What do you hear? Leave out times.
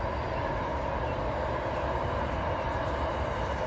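Freight train rolling past, with a steady, even rumble of its wagons on the rails.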